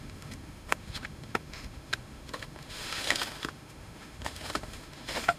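Wooden branches knocking and rustling as they are picked up and laid onto a frame of forked sticks and a crossbar. There are several short sharp knocks, and brief rustling scrapes around the middle and again near the end.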